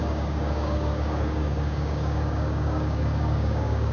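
Embraer regional jet's twin turbofan engines running at low power as the airliner taxis, a steady low hum with a constant drone.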